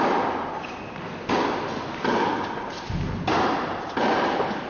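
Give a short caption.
Tennis ball struck by rackets and bouncing in a steady practice rally on an indoor hard court: eight sharp pops in pairs.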